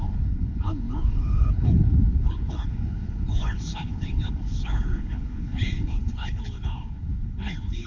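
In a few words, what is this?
outdoor ambience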